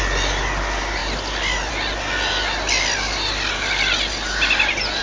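Several birds calling at once, a tangle of short chirps and warbling phrases, over a steady low rumble.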